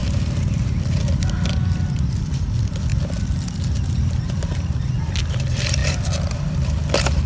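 A plastic bottle crinkling and dry grass and twigs rustling and snapping as the bottle is pressed down over a tarantula, in scattered crackles that come mostly in the second half, over a steady low rumble.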